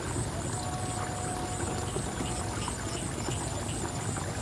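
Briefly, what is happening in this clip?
Water trickling and running steadily through a small irrigation ditch.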